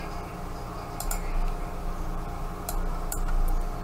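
A handful of faint computer mouse clicks, two in quick succession about a second in and the others spaced out after, over a faint steady low hum.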